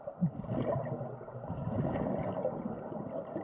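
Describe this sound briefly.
Scuba breathing recorded underwater: a steady bubbling rumble of exhaled bubbles from a regulator.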